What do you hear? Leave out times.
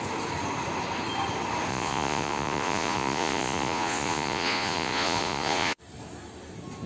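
Running noise of an express train's passenger coach heard from its open doorway: a steady rush of wheels on rails and air, with rapid clattering clicks over the track in the first part.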